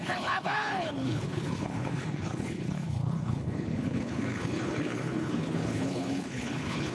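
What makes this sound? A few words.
dirt bike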